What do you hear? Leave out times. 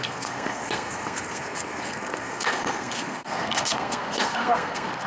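Tennis rally on a hard court.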